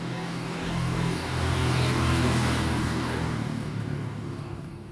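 A motor vehicle driving past, its engine and road noise swelling over a couple of seconds and then fading away.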